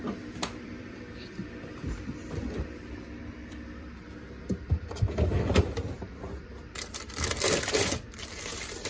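A refrigerator door pulled open and a drawer slid out, with clicks and knocks, then louder thumps and a plastic zip-top bag crinkling as it is handled and lifted out.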